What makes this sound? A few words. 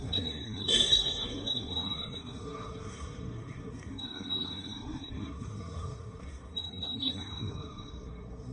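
forklift alarm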